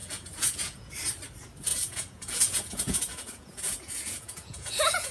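Trampoline springs and mat squeaking and creaking in a quick rhythm, about two to three squeaks a second, as a child bounces. A short, higher, pitched squeak comes near the end.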